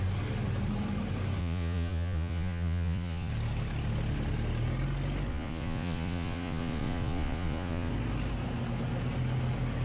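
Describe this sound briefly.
Off-road 4x4's engine running steadily under load while driving, heard from inside the cab, its note rising and falling a little.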